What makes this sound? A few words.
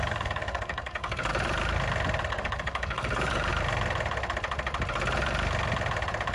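tractor engine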